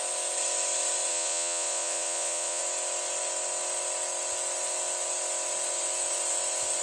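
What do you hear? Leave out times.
Toyota petrol engine running steadily while carbon cleaner is fed into it: a constant hum with a steady hiss over it, unchanging throughout.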